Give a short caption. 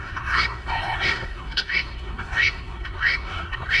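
A large flock of wild birds calling at once overhead.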